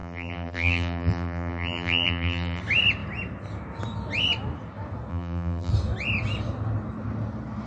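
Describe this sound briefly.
Cockatiel chirping.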